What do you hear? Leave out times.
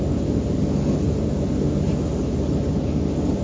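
A steady low hum.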